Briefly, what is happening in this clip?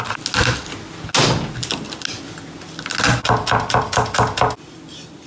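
Chef's knife chopping garlic, onion and raw chicken thighs on a wooden cutting board.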